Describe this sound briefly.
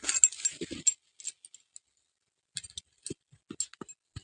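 Scattered light clicks and taps.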